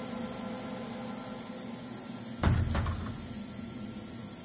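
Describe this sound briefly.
Steady electrical hum from the powered-up CNC router's control cabinet.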